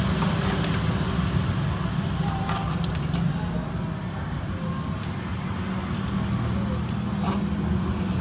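A few light metallic clicks and rattles from small hand tools while a replacement resistor is fitted into a CRT television's circuit board, over a steady low background rumble. The clicks come in a small cluster about two and a half seconds in and once more near the end.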